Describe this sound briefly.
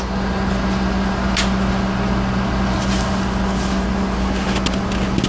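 Steady low mechanical hum, with a few sharp taps and clicks from two kittens scuffling.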